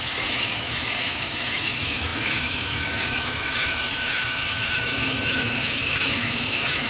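SURKER KS-9390 rotary electric shaver running steadily while pressed and moved over short stubble, its buzz mixed with the noise of the heads cutting the hair.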